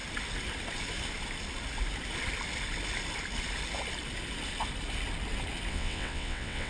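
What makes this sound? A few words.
water rushing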